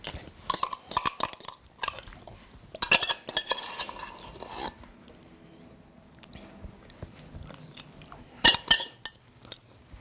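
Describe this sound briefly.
Someone eating canned beans and franks from the tin with a metal spoon: chewing on and off, with the spoon now and then clinking and scraping against the can.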